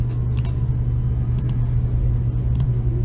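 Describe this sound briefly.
Scattered clicks of a computer keyboard and mouse, about half a dozen spread out, over a steady low hum.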